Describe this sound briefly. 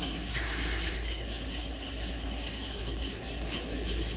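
Industrial machinery running in a cylinder-sleeve production shop, a dense, steady mechanical noise.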